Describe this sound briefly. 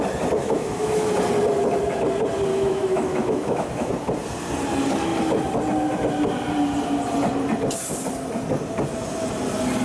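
A 383-series Wide View Shinano electric express train runs along the platform with rail clatter and wheel noise.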